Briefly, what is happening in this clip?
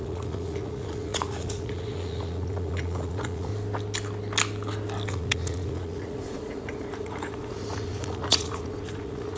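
Close-miked chewing of a Big Mac and McDonald's fries: soft crunches and wet mouth clicks scattered through.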